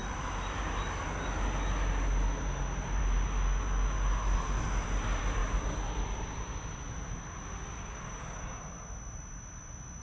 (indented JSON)
{
  "title": "Utena, Lithuania, at the street(air conditioner)",
  "date": "2021-04-29 18:30:00",
  "description": "standing at the street under some strange sound emitting air conditioner. recorded with sennheiser ambeo headset",
  "latitude": "55.51",
  "longitude": "25.61",
  "altitude": "112",
  "timezone": "Europe/Vilnius"
}